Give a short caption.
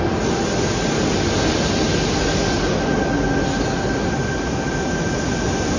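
A Sydney Trains Tangara double-deck electric train pulling into an underground station platform.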